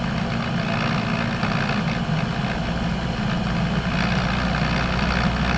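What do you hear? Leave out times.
Single-engine light aircraft's piston engine and propeller droning steadily in flight, heard from inside the cockpit.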